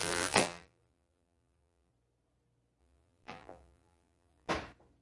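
Water pump of a disassembled Nespresso Vertuo Next run in three short bursts, each spurting water from its outlet, the first the longest and loudest; the pump is working.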